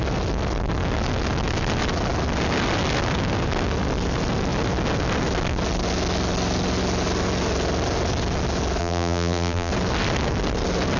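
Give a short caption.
Jet boat powered by an Oldsmobile 455 V8 running at speed, a steady loud engine drone under the rush of spray and heavy wind buffeting on the microphone.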